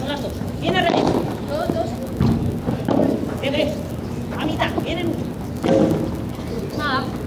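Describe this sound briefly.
Padel rally.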